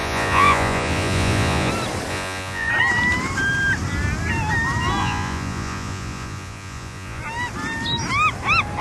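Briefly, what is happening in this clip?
Gulls calling over steady surf and wind: runs of quick, repeated calls.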